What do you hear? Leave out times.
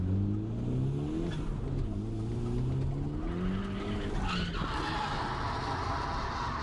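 Nissan S13's turbocharged SR20DE engine heard from inside the cabin, revving up and down repeatedly while drifting.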